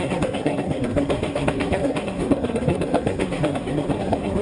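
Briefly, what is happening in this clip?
110 hp Case steam traction engine working against a brake, its exhaust chuffing from the smokestack in rapid, steady beats.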